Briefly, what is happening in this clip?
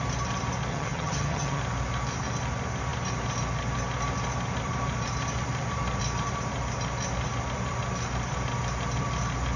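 Atlas metal lathe running under power while a boring bar cuts inside a spinning metal workpiece: a steady motor-and-drive hum with a thin, steady high tone over it.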